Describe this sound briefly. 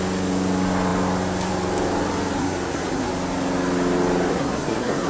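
A faint, steady engine-like hum whose pitch drifts slowly up and down, with a few faint light clicks.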